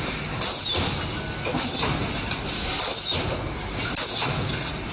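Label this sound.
bottle cutting machine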